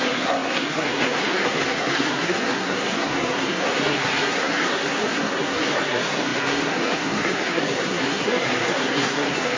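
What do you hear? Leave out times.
Freight train of tank wagons rolling past at close range: a steady rumble and rattle of steel wheels on rail, with wheels clicking now and then over the rail joints.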